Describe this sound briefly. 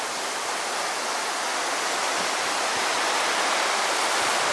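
Wind rushing through the crowns of conifer trees, a steady hiss that slowly grows louder.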